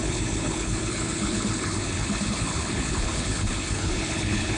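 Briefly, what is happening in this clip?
Vacuum cleaner running steadily as an even drone with a constant hum, pulling on an oil-extraction tank through a tube in the dipstick hole. The plastic tank has caved in under the suction and no oil is being drawn up; the owner thinks the vacuum is being lost into the tank.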